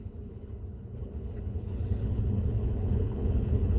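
Low vehicle rumble heard from inside a parked truck's cab, growing steadily louder from about a second in.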